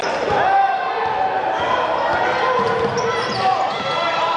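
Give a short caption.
Live sound of a basketball game in a gymnasium: the ball bouncing on the hardwood court amid an indistinct hubbub of crowd and player voices, echoing in the large hall.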